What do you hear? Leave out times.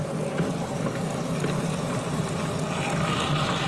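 Model railway locomotive with a string of coal wagons running along the track: a steady low motor hum.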